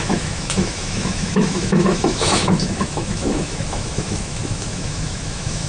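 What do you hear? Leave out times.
Steady hiss with scattered light knocks and clinks from a plastic jug and metal cookware being handled.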